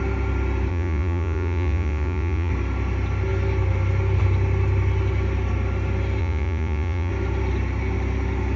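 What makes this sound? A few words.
tractor engine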